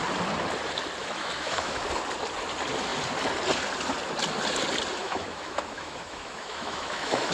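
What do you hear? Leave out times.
Sea waves washing and wind noise on the microphone, as a steady rushing hiss, with a few faint clicks of the rod and spinning reel being handled.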